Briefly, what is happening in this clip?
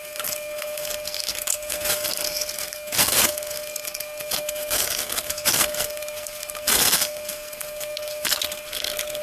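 Knocks and clicks of pallet-wood birdhouse panels and bar clamps being handled during a glue-up, scattered throughout.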